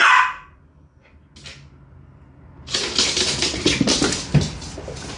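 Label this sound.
dog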